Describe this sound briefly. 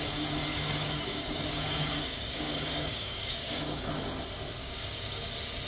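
Rotary carving handpiece with an inverted-cone bit grinding wet fire agate under a water drip: a steady hiss.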